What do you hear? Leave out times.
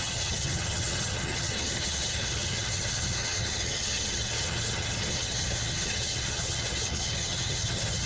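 Long-handled gas cutting torch hissing steadily as its flame and oxygen jet cut through a steel sheet pile, with a low steady hum underneath.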